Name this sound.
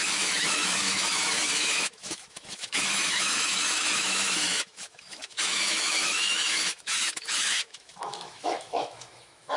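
reciprocating saw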